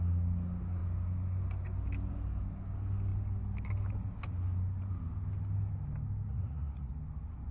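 Steady low mechanical hum, with a few light clicks and taps as a new throttle body is handled and set into place on the engine's intake.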